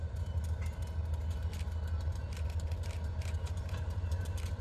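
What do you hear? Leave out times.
Two diesel locomotives passing at low speed, hauling a freight train, their engines giving a steady low drone, with irregular clicks from the wheels and rails over it.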